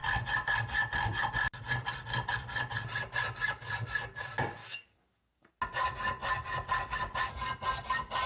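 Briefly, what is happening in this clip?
Hand hacksaw cutting through an aluminium plate held in a bench vise: rapid rasping strokes with a steady ringing tone over them.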